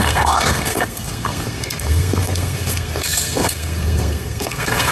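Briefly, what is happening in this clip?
Scattered sharp metallic clicks and clinks of a pistol and gear being handled, over a steady low rumble.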